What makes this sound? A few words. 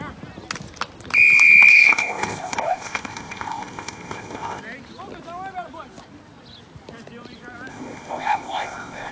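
whistle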